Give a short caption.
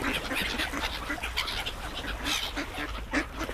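Ducks quacking continuously, call after call with no pause.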